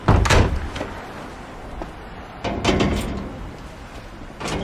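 Wrought-iron garden gate with frosted panels swung shut with a bang about a quarter second in, followed by a few quieter knocks and rattles of the gate.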